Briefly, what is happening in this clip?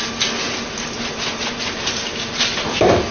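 Pepper shaker shaken over a raw chicken on aluminium foil: a run of soft, quick rattling shakes.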